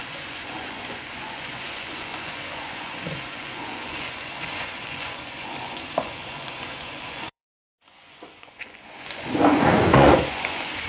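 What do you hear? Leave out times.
Chopped onions and cumin seeds sizzling faintly in hot oil in a nonstick pan.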